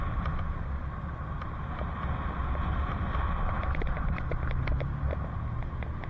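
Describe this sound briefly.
Riding a bicycle on a city street, heard from a helmet-mounted camera: steady wind and road rumble.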